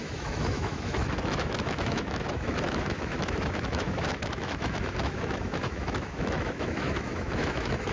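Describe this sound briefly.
Passenger train running, heard from on board: a steady rumble with wind buffeting the microphone.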